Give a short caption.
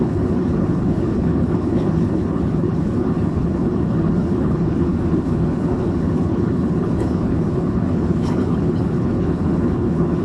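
Steady in-cabin noise of a Boeing 767-400ER in cruise: its General Electric CF6-80C2 turbofans and the rush of air past the fuselage, heard from a window seat over the wing as an even, deep roar.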